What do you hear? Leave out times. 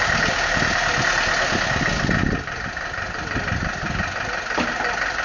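Mercedes-Benz W123 saloon's engine idling loudly and steadily.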